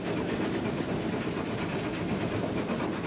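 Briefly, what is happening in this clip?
Cab noise of GWR Hall class steam locomotive No. 6990 Witherslack Hall on the move: a steady mix of steam hiss, the engine working and wheels running on the rails.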